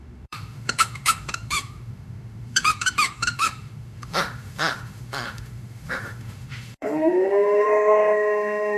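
A husky chews a plush squeaky toy, its squeaker squeaking in quick runs of short squeaks. About seven seconds in, a husky takes over with one long howl that slides up in pitch and then holds steady.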